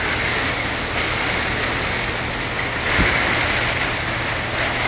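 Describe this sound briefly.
Heavy hail and rain falling: a steady, dense hiss of hailstones striking the ground and nearby surfaces.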